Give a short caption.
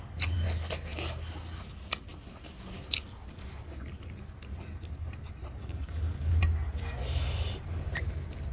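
Eating with the hand: fingers mixing and scraping rice and chicken curry on a steel plate, with chewing and other mouth sounds.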